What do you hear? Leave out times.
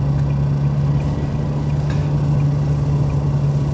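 Car driving at highway speed, heard from inside the cabin: a steady engine drone over road noise.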